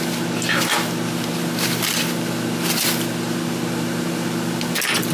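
A few light clicks and taps from a small brush and circuit boards being handled on a workbench mat while flux is cleaned off with alcohol, over a steady low hum in the background.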